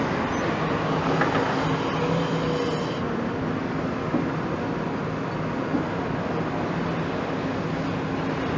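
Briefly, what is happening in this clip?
Caterpillar tracked excavator's diesel engine running steadily under load while it digs sand, with its hydraulics working.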